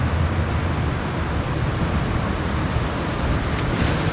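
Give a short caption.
Wind buffeting an outdoor camera microphone, a steady rushing noise with a heavy low rumble, as a car drives slowly close by.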